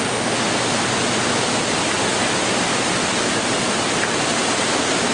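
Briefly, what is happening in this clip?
Maria Cristina Falls, a tall waterfall, pouring down with a steady, unbroken rush of falling water.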